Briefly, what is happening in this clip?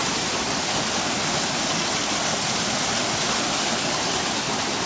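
Steady rushing of a waterfall close by.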